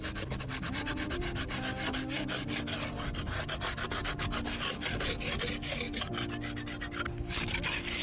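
A hand scraper rasping in fast, repeated strokes over the hard bottom of an inflatable skiff, scraping off crusted barnacles and mussels.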